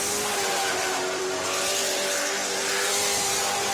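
Original Ford Mustang Hoonicorn's naturally aspirated V8 held at steady revs while spinning its tyres through a smoky donut, with tyre noise under the engine note.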